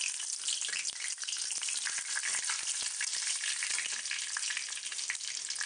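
Panch phoron seeds and a dry red chilli crackling and sizzling in hot mustard oil in a kadai, the tempering stage, while a metal spatula stirs and scrapes the pan.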